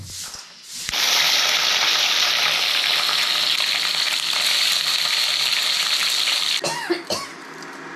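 Rushing river water: a loud, steady hiss that starts abruptly about a second in and cuts off suddenly about six and a half seconds in. It is preceded by a few short breathy coughs.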